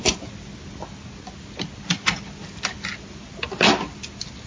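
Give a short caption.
Scattered light clicks and small rattles of a hand screwdriver turning screws into a circuit board in a plastic housing, with handling knocks on the plastic.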